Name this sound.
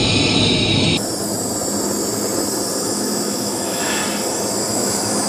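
blowtorch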